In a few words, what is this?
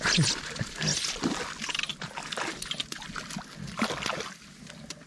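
fly line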